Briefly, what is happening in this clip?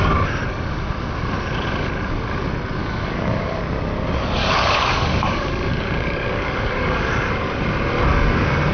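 Off-road motorcycle riding along a dirt trail, heard from the rider's own machine: engine running under varying throttle, its pitch rising and falling, over a steady rumble of wind and road noise, with a couple of short louder surges.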